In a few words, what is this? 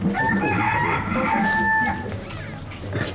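rooster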